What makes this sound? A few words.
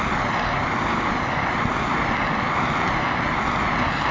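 gas torch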